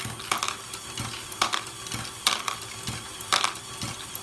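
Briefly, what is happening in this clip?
Lego Great Ball Contraption fork-lift module running: a steady motor and gear whir, with frequent clicks and clatter of plastic balls as the forks pick them up and lift them.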